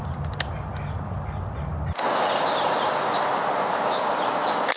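A PCP air rifle fires once near the end, a single sharp crack that is the loudest sound here. Before it a low rumble gives way abruptly, about two seconds in, to a steady hiss.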